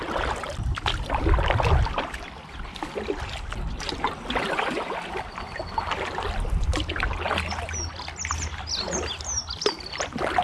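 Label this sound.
kayak paddle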